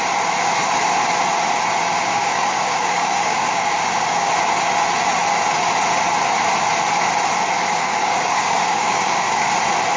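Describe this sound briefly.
Cutaway model of a steam locomotive cylinder and slide-valve gear running: a loud, steady whir from its moving mechanism, with no change in pace.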